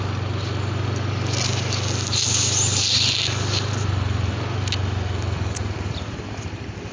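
Steady low engine hum with road noise from a slow-moving vehicle, dying away a little past halfway as it eases off. A brief hissing rush, loudest around two and a half seconds in.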